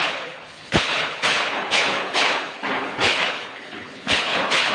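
A hand hammer striking hard against a wall about twice a second. Each blow is a sharp knock with a short fading tail, and the spacing is slightly uneven.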